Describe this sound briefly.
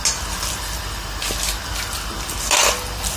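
A spatula scraping and stirring crumbled tofu, corned beef and grated carrot in a stainless steel bowl, mashing the tofu, with a few knocks of the spatula against the bowl.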